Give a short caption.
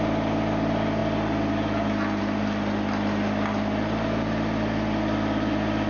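Mini excavator's diesel engine running steadily while its arm lifts a millstone onto its edge.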